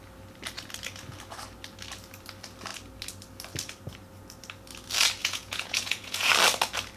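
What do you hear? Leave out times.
Foil wrapper of a Pokémon booster pack crinkling as it is handled and torn open, in scattered short rustles.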